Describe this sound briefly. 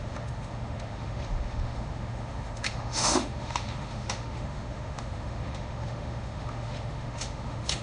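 Scattered clicks and scrapes of food-stall utensils.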